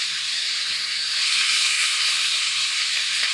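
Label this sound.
sizzling meat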